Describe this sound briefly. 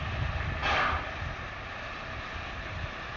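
Steam locomotive standing still: a steady low rumble.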